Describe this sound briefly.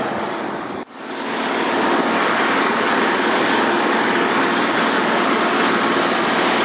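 Italian-built Mallet steam locomotives working hard upgrade.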